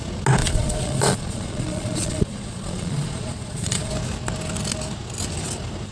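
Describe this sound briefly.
Hands handling journaling stationery: scattered clicks and taps on a clear plastic mini ring binder, paper being moved, and tweezers working at a sticker.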